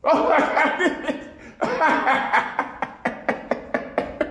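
A man laughing hard: two long drawn-out laughs, then a quick run of short "ha" bursts about five a second.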